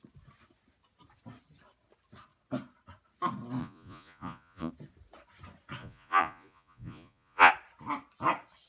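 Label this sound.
dog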